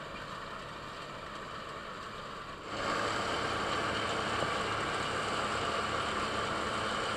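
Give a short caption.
Bizon Z056 combine harvester at work cutting grain: its diesel engine runs steadily under the whir of the threshing machinery. The level and tone jump abruptly several times as the listening spot changes.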